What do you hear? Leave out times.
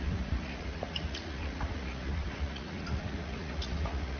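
People chewing food with their mouths close to the microphone, with scattered light clicks of a spoon and chopsticks against porcelain bowls.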